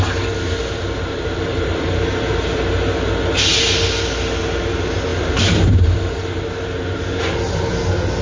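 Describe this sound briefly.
A toilet flush cycle in an M7 electric railcar's restroom: three short hissing sprays of water rinse the bowl, and there are a few sharp knocks. Under it all runs the steady rumble and hum of the moving train.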